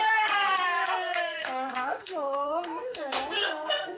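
A small group clapping along at about three claps a second, with excited voices calling out over it.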